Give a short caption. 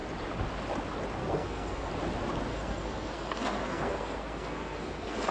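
Sea water sloshing and splashing around a sea kayak as it is paddled along, with irregular splashes from the paddle strokes.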